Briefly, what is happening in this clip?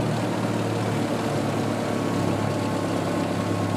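1986 Jeep Cherokee's 2.5-litre four-cylinder engine idling steadily, its crankcase-ventilation vacuum leak just repaired, with the oil filler opening uncapped for a blow-by check.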